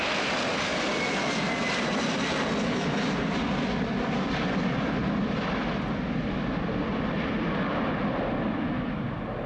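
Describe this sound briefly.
Boeing 767-400ER's two General Electric CF6 turbofans at takeoff thrust, growing steadily louder as the jet rolls and lifts off past.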